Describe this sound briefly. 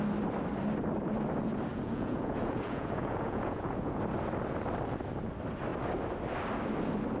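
Sea waves and a tour boat's outboard motors heard from the water.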